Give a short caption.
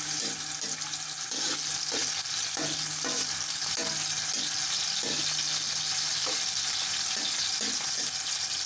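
Sliced red onions sizzling in hot ghee in a steel kadhai, with a slotted steel spatula scraping and clicking against the pan as they are stirred.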